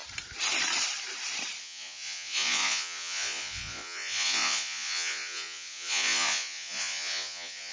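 Hand scythe swishing through dry standing grain stalks as the crop is mown by hand: five strokes, a stroke about every two seconds.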